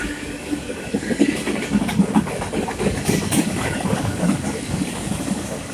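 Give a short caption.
Freight train cars rolling past close by.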